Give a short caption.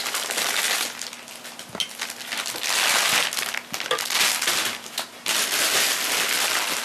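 Thin plastic bags crinkling and rustling in long irregular bursts as they are snipped with scissors and pulled off two tail light assemblies.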